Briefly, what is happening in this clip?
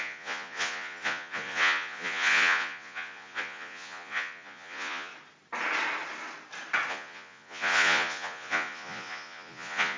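Stiga table hockey being played: irregular clacks and rattles of the player rods and the puck against the plastic rink.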